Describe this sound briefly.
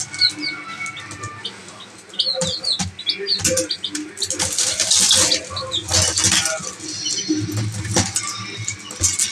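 Baby chickens peeping: many short, high chirps, overlapping without pause. A few louder bursts of rustling noise come in.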